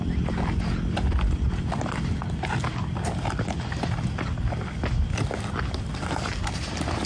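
Footsteps crunching over dry leaves and twigs on a brushy trail, with irregular snaps and crackles of brush, over a low rumble with a louder thump a little under one and a half seconds in.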